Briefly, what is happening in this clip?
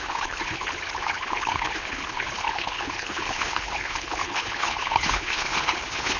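A small mountain stream trickling and burbling over rocks, steady throughout.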